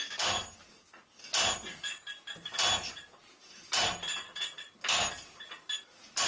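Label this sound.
hammer on pipe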